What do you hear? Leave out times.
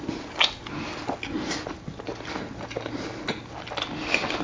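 A man biting into a hamburger and chewing it, close to a clip-on microphone: a steady run of short, irregular wet mouth clicks.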